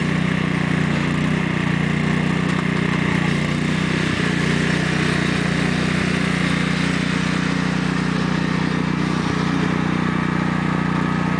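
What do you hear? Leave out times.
A 1993 Sears Craftsman lawn tractor's 14 hp Kohler single-cylinder engine running steadily at constant speed while the tractor drives about on grass.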